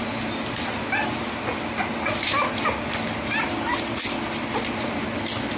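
One-week-old Husky puppy whimpering in a string of short, high squeaks, bunched between about a half and three and a half seconds in, with a few sharp clicks among them.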